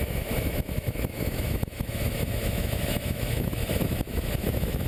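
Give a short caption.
Riding sound of a BMW K1600GTL motorcycle picked up by a GoPro on the tank cover: heavy wind rumble over the inline-six engine. It grows steadily louder as the bike gathers speed.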